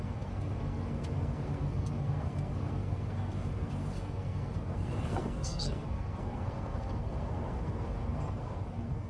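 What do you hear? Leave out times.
A truck engine running steadily, heard from inside the cab as a low drone that rises a little in places.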